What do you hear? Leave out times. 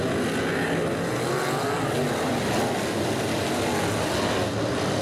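Several sprint car engines racing together in a loud, continuous drone. Their overlapping pitches waver up and down as the cars circle the track.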